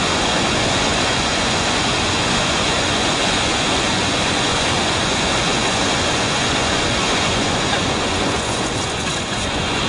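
Loud, steady roar of Iguazu Falls in flood: huge volumes of muddy water pouring over the falls and churning through the river below. The roar dips briefly near the end.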